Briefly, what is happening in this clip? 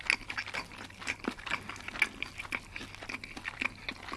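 Close-miked eating: biting into and chewing crispy breaded chicken schnitzel, a run of wet clicks and crunches.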